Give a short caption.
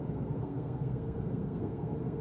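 Cabin running noise of a JR East E4 series double-decker Shinkansen travelling at speed.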